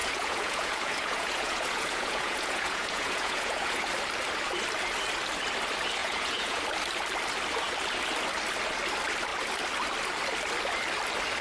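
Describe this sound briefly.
Steady rushing background noise, unchanging throughout.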